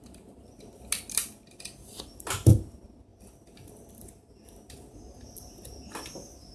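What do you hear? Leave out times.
Small sharp plastic clicks and snaps as a smartphone's circuit board and inner plastic frame are pried apart by hand and with a small screwdriver.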